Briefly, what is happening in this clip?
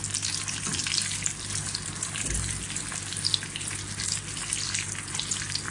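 Hot oil sizzling and crackling in a non-stick wok with whole spices frying in it.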